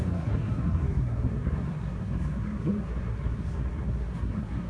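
Steady low background rumble with a faint haze of noise above it, without a clear pitch or rhythm.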